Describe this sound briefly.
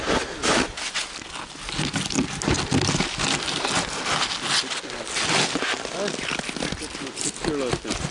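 Irregular knocks, scrapes and crunches of fish and gear being handled on snow, with scattered sharp knocks of uneven spacing.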